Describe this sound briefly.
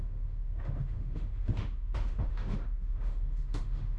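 SU45 diesel locomotive with a steady, deep engine rumble, overlaid by irregular metallic knocks and clanks.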